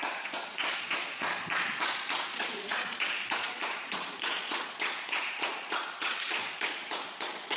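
A steady run of sharp taps, about four a second, each ringing briefly in a large hall.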